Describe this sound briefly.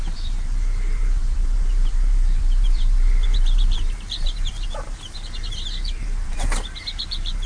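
Young chicks peeping in quick, high, repeated trills, with a brooding hen clucking. A few sharp clicks stand out.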